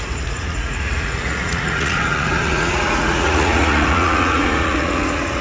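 A motor vehicle's engine running steadily, growing somewhat louder toward the middle and easing off again near the end.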